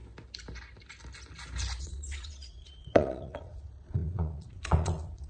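Month-old kitten being bottle-fed: small suckling and handling clicks, with a couple of short, squeaky mews about halfway through.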